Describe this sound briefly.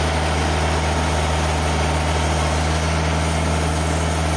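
Kubota V1505 four-cylinder diesel engine of a Timberking 2000 hydraulic bandsaw mill running steadily, with the band blade sawing through a cedar log.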